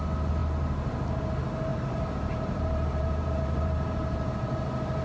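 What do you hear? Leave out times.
Lake cruise ship's engine running steadily under way.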